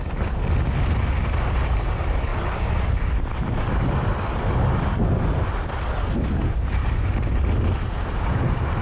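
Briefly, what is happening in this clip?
Wind buffeting the microphone, with skis hissing and scraping over the snow as they run downhill.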